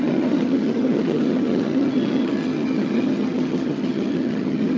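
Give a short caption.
Double-stack intermodal freight train's container well cars rolling past: a steady rumble of steel wheels on rail with clickety-clack.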